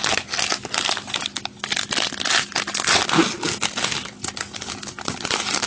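Foil wrapper of a Pokémon Breakpoint booster pack crinkling and tearing as it is torn open by hand: a dense, irregular run of crackles.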